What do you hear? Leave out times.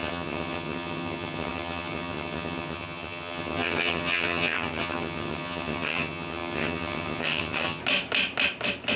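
Clamping a glued-up wooden face frame.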